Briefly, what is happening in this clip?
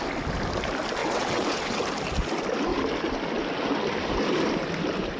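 Shallow river current rushing steadily around the wading angler.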